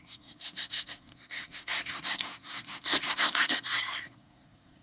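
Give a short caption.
A large knife cutting up a whole tuna on a wooden log chopping block.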